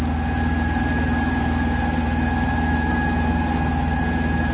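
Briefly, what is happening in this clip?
Small passenger boat's engine running steadily under way, heard on board: a constant low drone with an even whine above it.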